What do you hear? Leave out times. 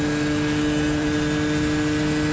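Sherco 300 two-stroke supermoto engine running hard at road speed, with wind rushing over the microphone.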